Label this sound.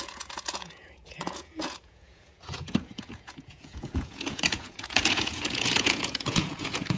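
cat kibble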